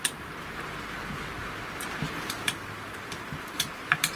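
Small sharp metallic clicks and taps of an Allen key and small bolts being handled while a spoilboard is fastened to a CNC router's bed: a few scattered clicks, then a quick cluster near the end, over a steady faint hiss.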